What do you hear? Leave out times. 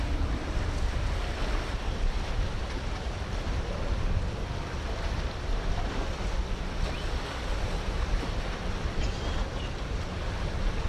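Wind rumbling on the microphone over a steady wash of surf and breaking waves, with no distinct engine note standing out.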